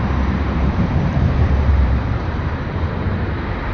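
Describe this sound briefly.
Steady rumble of vehicles and trains around a railway station.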